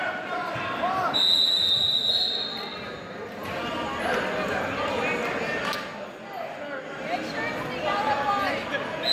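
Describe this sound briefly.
Overlapping voices and chatter echoing in a large gym.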